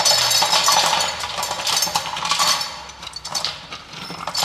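Dried turmeric roots poured from a steel bowl into a stainless-steel grinder drum, the hard pieces clattering against the metal. The clatter is dense for about three seconds, then thins to scattered rattles, with one more short rattle near the end.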